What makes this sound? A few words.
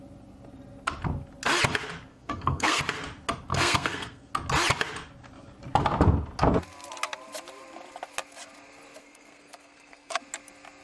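brad nailer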